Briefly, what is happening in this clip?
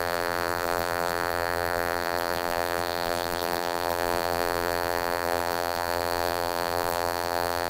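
Outdoor woodland ambience: a steady high insect drone over an even wash of distant traffic noise.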